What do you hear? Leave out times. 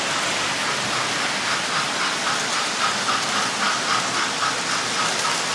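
Several model trains running at once: a steady rushing rattle of small wheels on the track and the whirr of their electric motors.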